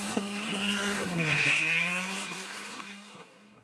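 Volvo 940 Turbo's turbocharged four-cylinder engine held at steady revs through a drift with free-flowing exhaust, tyres squealing on asphalt. The revs drop briefly about one and a half seconds in, then climb again before the sound fades out. Just before the end a lower, steadier engine note comes in.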